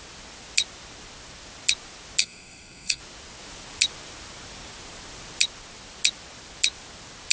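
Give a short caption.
Computer mouse clicking.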